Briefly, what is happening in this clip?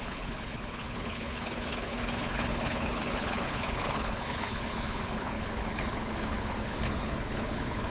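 City road traffic: vehicles passing on the street.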